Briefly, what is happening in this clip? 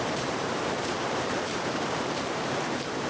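Heavy rain pouring steadily on a wet paved parade ground.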